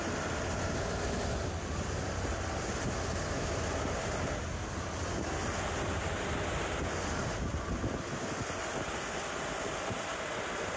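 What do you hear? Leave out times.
Diesel engines of heavy road-construction machinery running steadily, a continuous mechanical rumble and clatter.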